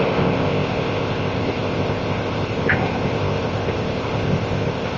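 Steady low background hum of room tone, with one faint short click about three seconds in.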